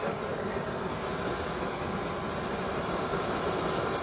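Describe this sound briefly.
Steady mechanical hum holding several steady tones, with faint voices heard briefly now and then.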